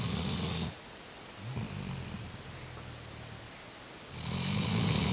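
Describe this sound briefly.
A sleeping dog snoring.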